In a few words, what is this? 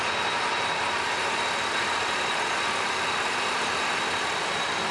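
lathe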